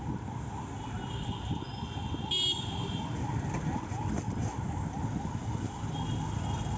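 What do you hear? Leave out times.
City street traffic heard from a moving cycle rickshaw: a steady rumble of car and motorcycle engines and tyres.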